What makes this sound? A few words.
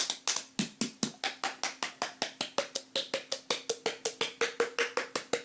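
cheek slapping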